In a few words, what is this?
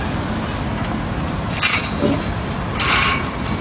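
clothes hanger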